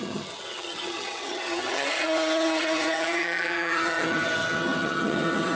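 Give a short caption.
The 15 cc OS engine of a 2 m radio-controlled Gerle-13 model biplane running in flight.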